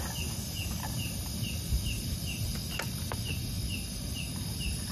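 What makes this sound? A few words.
insect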